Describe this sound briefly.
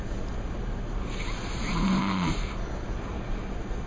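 A man snoring in his sleep.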